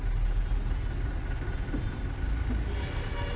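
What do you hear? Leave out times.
Bus engine and road rumble heard from inside the bus cabin as it drives through traffic, steady and loud.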